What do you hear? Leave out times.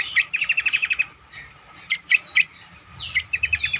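Cingcoang (pelanduk semak, Horsfield's babbler) singing: loud, rapid runs of short whistled notes that slide downward, repeated in phrases with brief pauses between them. A faint steady tone runs underneath.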